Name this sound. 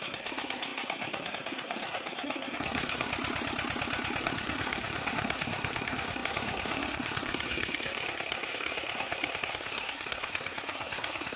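diesel engine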